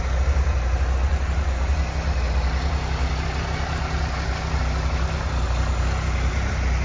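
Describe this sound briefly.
Triumph Tiger 1200 XRT's three-cylinder engine idling steadily.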